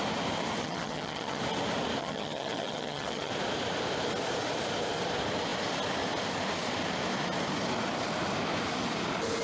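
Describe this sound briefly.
Sukhoi Su-57 fighter's twin AL-41F1 turbofan engines running on the ground, a steady loud jet noise with a high whine.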